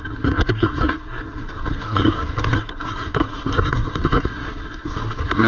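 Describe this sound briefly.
Stand-up paddleboard being paddled on calm sea water. The paddle blade dips and pulls through the water stroke after stroke, and water splashes along the board, over a steady low rumble.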